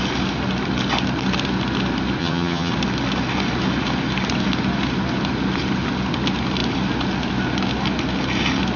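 Large wooden building fire burning hard, a steady rush full of sharp crackles and pops from the burning timber frame, over a steady low engine hum.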